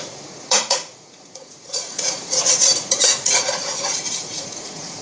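Metal slotted spatula clinking and scraping against a frying pan while working under a fried egg: a few sharp clinks in the first second, then a run of scraping and clattering from about two to four seconds in.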